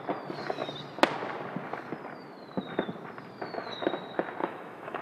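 Fireworks and firecrackers going off nonstop, a dense stream of small pops and crackles with one sharper bang about a second in. Several high whistles, each falling in pitch over about a second, run over the pops.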